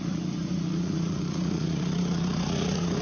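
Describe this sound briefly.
Motor vehicle engine passing by.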